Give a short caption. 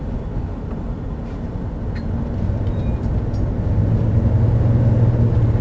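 Engine and road noise heard from inside the cab of a Class A motorhome being driven, with scattered clicks and rattles.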